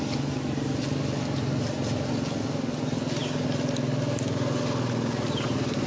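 A motor engine runs steadily with a fast even pulse and slowly gets louder toward the end. A few faint, short, high falling chirps sound over it.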